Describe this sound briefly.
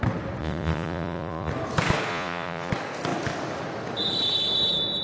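Volleyball rally sounds: the ball being struck and bouncing with short sharp knocks, over players' and onlookers' voices and shouts.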